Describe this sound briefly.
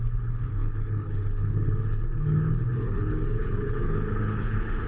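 Road vehicle driving along a highway.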